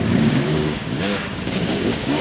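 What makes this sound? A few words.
dirt bike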